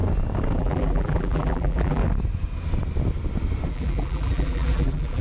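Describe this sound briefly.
BMW K1200R Sport's inline-four engine running at low revs as the motorcycle rides slowly, its pitch rising and falling several times with throttle and gear changes. Wind buffets the microphone throughout.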